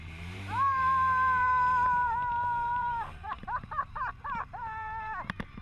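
A Polaris RZR side-by-side's engine revs up as it strains at the muddy river bank, then a long high-pitched yell, held for about two and a half seconds, drowns it out, followed by several shorter excited cries.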